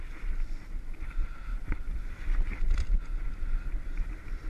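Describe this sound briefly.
Steady wind rumble on the microphone of a camera on a moving bicycle, mixed with the hiss of 700x32 tyres rolling on asphalt at about 25 km/h. A few sharp knocks from bumps in the path break through.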